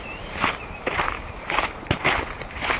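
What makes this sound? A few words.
footsteps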